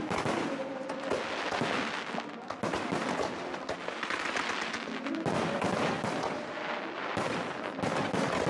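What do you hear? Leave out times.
Aerial fireworks shells bursting overhead in a string of sharp bangs.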